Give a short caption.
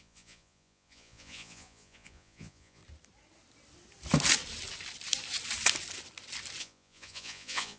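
Plastic wrapping crinkling and cardboard rustling as a hand rummages through a packed box.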